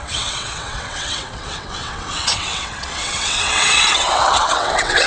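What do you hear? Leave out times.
ZD Racing 08425 1/8-scale brushless RC buggy running on asphalt through a right-left turn and braking.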